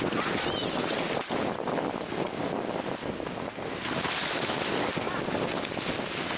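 Small sea waves washing and splashing in shallow water, with wind buffeting the microphone.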